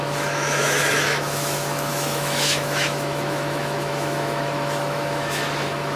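Short rustles and scrapes of hands handling things around an egg tub, about a second in, near three seconds and again near the end, over a steady electrical hum with a fixed low tone.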